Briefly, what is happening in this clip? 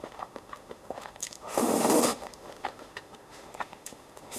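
Close-miked eating.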